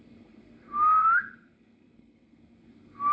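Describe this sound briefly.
Two clear whistles, each rising in pitch.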